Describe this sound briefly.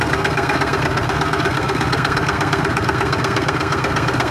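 Two-wheel walking tractor's single-cylinder diesel engine running steadily.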